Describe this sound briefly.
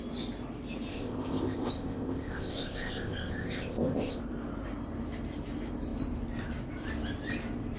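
Close-up eating sounds of people eating rice with their hands: wet chewing, lip smacks and soft squelches of fingers mixing rice, over a steady low hum.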